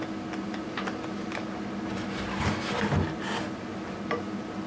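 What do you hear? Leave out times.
Small plastic clicks and taps from a laser-printer toner cartridge being handled and taken apart with a screwdriver.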